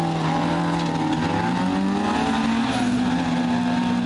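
Rally car engines running at low revs as the cars creep up to the start line: a steady engine note whose pitch drifts slightly upward about halfway through.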